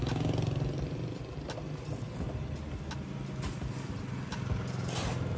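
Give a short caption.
Vehicle engines running steadily.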